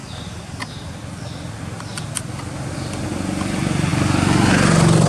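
A motor vehicle passing by. Its engine and road noise swell over a few seconds, peak near the end and begin to fade.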